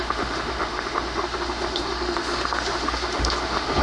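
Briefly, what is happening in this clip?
Breaded catfish nuggets deep-frying in hot oil in a stainless steel stockpot: a dense sizzle and bubbling that starts as the pieces go in and slowly builds.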